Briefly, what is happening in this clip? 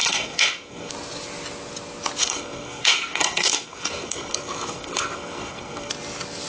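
Hands handling and opening a small cardboard trading-card box: scattered taps, clicks and brief rustling scrapes of card against card.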